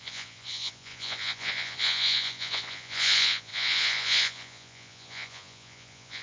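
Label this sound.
microphone handling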